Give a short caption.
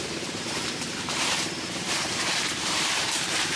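Wind gusting through trees, the leaves rustling in waves that swell and ease several times, with a faint steady low hum underneath.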